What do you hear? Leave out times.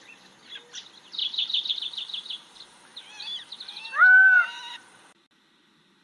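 Several birds singing and calling: bursts of fast, high repeated trills.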